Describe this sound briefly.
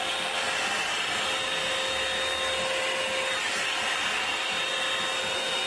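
Revlon Perfect Heat Perfectionist 2-in-1 hot-air dryer brush running steadily: the blowing air and a high motor whine.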